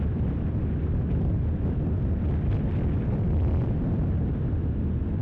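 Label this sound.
motorcycle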